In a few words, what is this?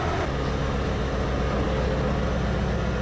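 dump truck engine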